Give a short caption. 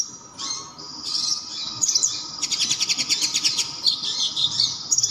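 Kolibri ninja (konin) sunbird singing.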